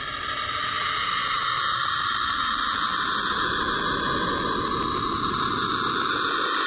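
Saturn's radio emissions, recorded by the Cassini spacecraft and converted to audio: a dense rushing, hissing noise with a low rumble beneath. It grows louder over the first few seconds, then holds steady.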